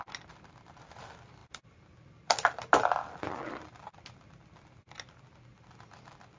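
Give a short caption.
Plastic Playmobil figures and a toy cannon clicking and clattering on a tabletop as they are handled and knocked over, in four short bursts of clicks with quiet between them.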